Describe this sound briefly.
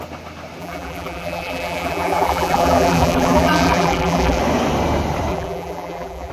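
Diesel railcar train approaching along the track and drawing close.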